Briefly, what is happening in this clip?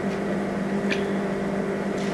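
Chewing with soft, wet mouth clicks and a few light fork clicks in a foam takeout container, over a steady low electrical hum.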